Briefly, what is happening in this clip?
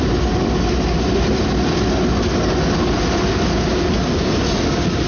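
Freight cars and coal cars rolling past on the rails.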